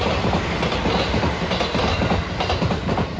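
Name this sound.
train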